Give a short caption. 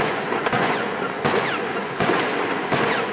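Fireworks barrage.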